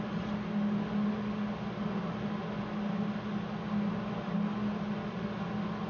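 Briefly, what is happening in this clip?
A steady mechanical hum from shop equipment runs throughout.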